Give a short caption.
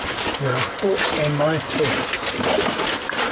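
Footsteps crunching and scuffing over the loose rock and gravel floor of an old mine tunnel, with irregular clicks of stones and rustling gear.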